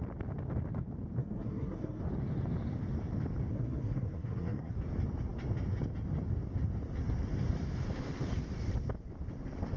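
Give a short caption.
Strong wind buffeting the microphone over the rush of waves and spray along a sailing yacht's hull in rough sea.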